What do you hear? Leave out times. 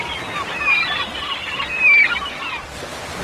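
Small waves washing in over a cobble beach, swelling a few times, with wind buffeting the microphone.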